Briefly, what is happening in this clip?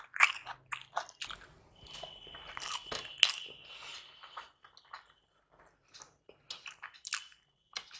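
Close-miked eating.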